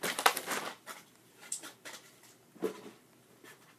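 Cardboard-and-plastic craft packaging being handled, with a quick burst of rustling and knocks in the first second, then a few scattered taps and rustles.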